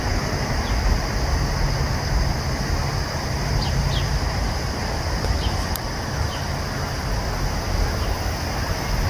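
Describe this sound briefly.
Steady outdoor insect drone at a high pitch, with a few faint short chirps and a low rumble underneath.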